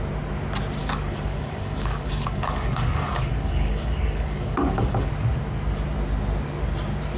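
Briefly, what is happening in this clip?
Cardboard phone-box packaging being handled.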